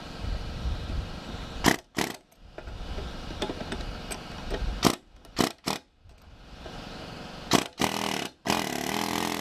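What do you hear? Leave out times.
Pneumatic air hammer with a flat chisel bit hammering on the split steel inner sleeve of a leaf spring bushing, folding its edges over to drive it out of the spring eye. It runs in several short bursts with brief pauses between them.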